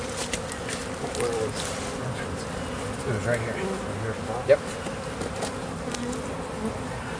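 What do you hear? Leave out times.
A disturbed bee colony buzzing steadily as its nest is opened and taken out of a wall cavity. Scattered clicks and rustles of handling run over it.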